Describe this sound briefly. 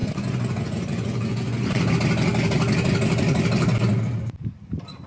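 Lifted Chevrolet square-body pickup truck's engine running as the truck manoeuvres at low speed.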